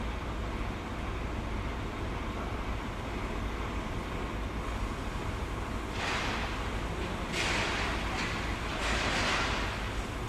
Hirtenstraße, München, Deutschland - from the balcony, at night, in the street cars are unloaded from a transporter